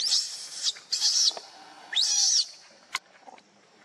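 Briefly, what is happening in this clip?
Baby macaque screaming in a rapid string of shrill, high-pitched cries, many of them rising in pitch, with short gaps between bursts.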